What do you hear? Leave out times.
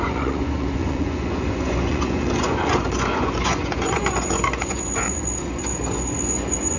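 Truck engine running steadily.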